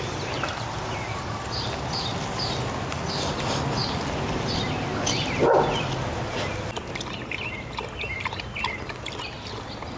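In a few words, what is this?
garden ambience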